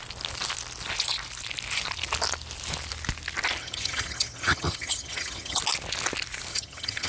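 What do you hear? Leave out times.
Slime being squished and stretched by hand, giving irregular sticky clicks and crackles.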